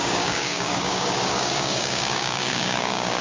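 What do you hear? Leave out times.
Several alcohol-burning dirt-track racing karts running laps together, their small engines buzzing in overlapping notes that rise and fall in pitch as the karts throttle through the turns and pass by.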